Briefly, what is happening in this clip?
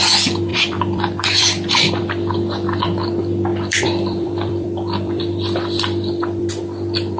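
Close-up chewing of a salmon and chuka seaweed salad: soft, irregular crunching and clicking mouth sounds, faint, over a steady low hum.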